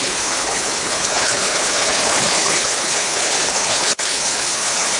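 Hail falling steadily during a thunderstorm, an even hiss of ice pellets with some rain. The sound cuts out for an instant about four seconds in.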